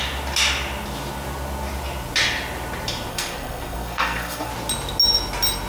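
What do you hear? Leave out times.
Irregular sharp metallic clicks and knocks from an Allen wrench and bolts working on a steel bed frame, a dozen or so at uneven intervals.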